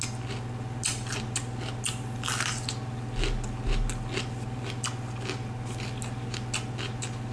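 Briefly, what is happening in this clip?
Mouth-closed chewing of raw green bell pepper: a run of crisp, wet crunches. A steady low hum underlies it.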